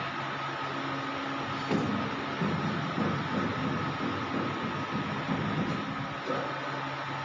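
Hydraulic three-roller pipe bending machine running: a steady hum from its electric motor and hydraulic pump, with several fixed tones, as the rollers curve a steel bar. There is a sharp click about one and a half seconds in.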